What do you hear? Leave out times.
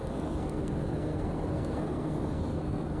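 Honda Dio scooter's single-cylinder engine running steadily at cruising speed, with wind rushing over the helmet-mounted camera's microphone.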